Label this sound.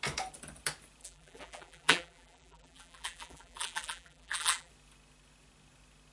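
puzzle cube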